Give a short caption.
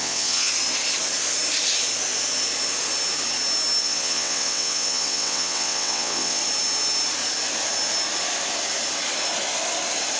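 A 1600 W Midea VCC34A1 bagless canister vacuum cleaner switched on.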